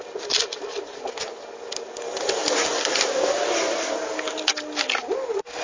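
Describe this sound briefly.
Hands handling and fitting parts inside an opened plastic shop-vac housing: light rustling and scraping with a few sharp clicks.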